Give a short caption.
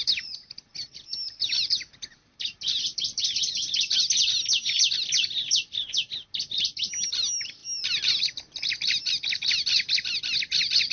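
Ciblek (bar-winged prinia) singing in long, rapid chattering phrases of high, fast-repeated notes, with short pauses between phrases.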